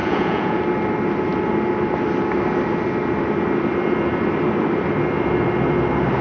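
Steady droning background noise inside a large stone church, with a faint steady hum running through it.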